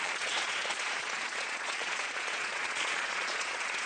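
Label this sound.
applause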